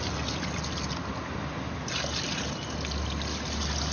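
Water poured from a plastic dipper splashing into a shallow pool of rusty water, flushing out a freshly unclogged water pipe. The splashing eases briefly a little after a second in, then picks up again.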